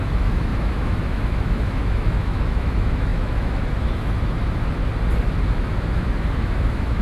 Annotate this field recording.
The park at night, Traffic Sound, Environmental sounds, Please turn up the volume a little, Binaural recordings, Sony PCM D100 + Soundman OKM II